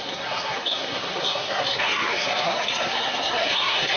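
Basketball shoes squeaking on a hardwood court, several short rising and falling squeals, while a basketball is dribbled.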